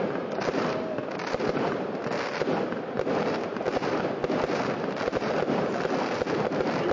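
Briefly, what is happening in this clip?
Fireworks display with a pyrotechnic waterfall burning and small aerial effects bursting: a dense, steady crackle of many small bangs, with no single big shell burst standing out.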